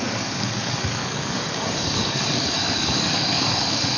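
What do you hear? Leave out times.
Model coal train hauled by a Fleischmann BR 41 2-8-2 steam locomotive running on the layout track, giving a steady rattle of the wagons' wheels on the rails.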